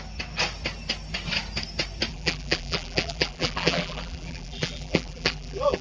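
Rapid, regular ticking, about four sharp clicks a second, over a low steady hum.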